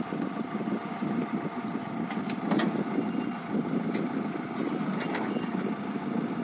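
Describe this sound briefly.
Diesel engine idling steadily, with a few short clicks scattered through.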